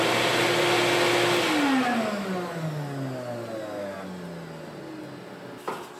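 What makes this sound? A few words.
shop vacuum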